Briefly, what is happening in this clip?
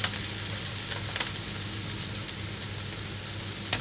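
Chicken pieces frying skin-side down in a frying pan, a steady sizzle with occasional sharp pops and clicks. A steady low hum runs underneath.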